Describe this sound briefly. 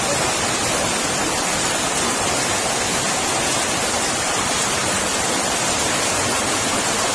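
Steady rush of water flowing through the concrete drain culvert beneath the steel grates.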